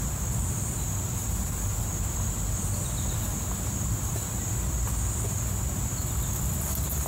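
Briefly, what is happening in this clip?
Woodland ambience: insects trilling steadily on one high note over a faint low rumble.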